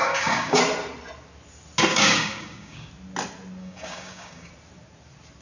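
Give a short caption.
Metal kitchenware clattering: a lid lifted off a kadhai, a ladle and steel plates knocking together in several short clanks.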